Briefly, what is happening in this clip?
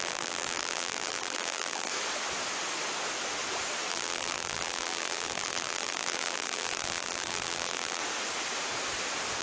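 Twin waterfall, two streams falling down a rock face into one plunge pool, heard close up as a steady, even rush of falling water.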